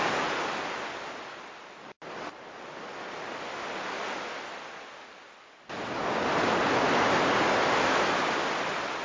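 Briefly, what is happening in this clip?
Ocean surf breaking and washing up on a sandy beach, the noise swelling and fading in long surges, with wind on the microphone.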